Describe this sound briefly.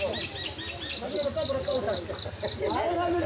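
Outdoor insects.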